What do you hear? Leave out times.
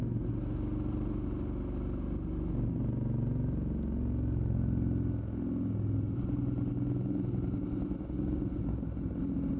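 Suzuki V-Strom 650's V-twin engine running on the move, its pitch rising and falling with throttle and gear changes.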